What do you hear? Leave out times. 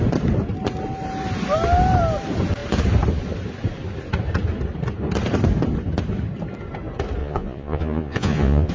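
Aerial fireworks shells bursting in a large display: many sharp bangs at irregular intervals over a continuous low rumble of the barrage.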